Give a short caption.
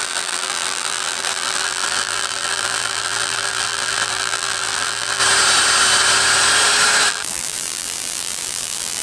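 Angle grinder with a wire cup brush scouring red paint off a 20 kg anvil, running at full speed with a steady hum under the brush noise.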